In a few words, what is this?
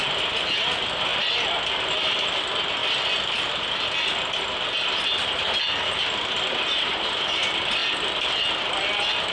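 circular sawmill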